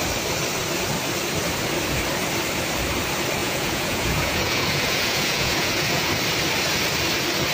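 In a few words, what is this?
water cascade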